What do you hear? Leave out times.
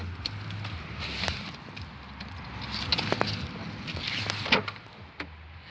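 Handling noise from a hand-held camera being swung around a car: rustling and several short knocks over an uneven low rumble that comes and goes.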